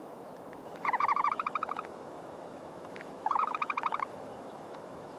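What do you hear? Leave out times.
Ostrich calls.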